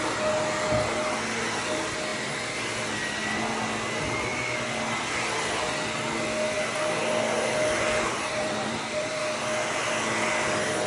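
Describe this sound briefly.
Shark upright vacuum cleaner running on carpet, a steady motor hum with a thin whine.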